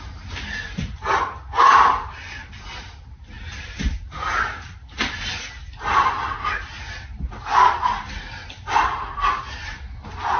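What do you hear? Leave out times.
A man's hard, forceful breathing under exertion.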